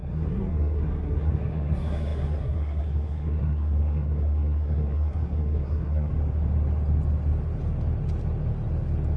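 Compound-turbo Cummins diesel pickup engine running steadily at idle, a low steady drone heard from inside the cab.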